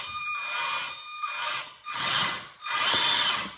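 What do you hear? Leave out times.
Electric drive motor and gears of a cheap 4x4 RC truck whining as it drives on a hard floor.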